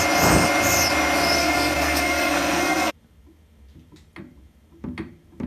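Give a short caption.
Benchtop milling machine running steadily with a whine.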